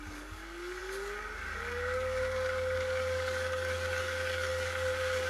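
Grundfos SCALA2 variable-speed booster pump starting for the first time after being primed with water: its motor whine rises in pitch over about two seconds, then holds a steady pitch as it runs.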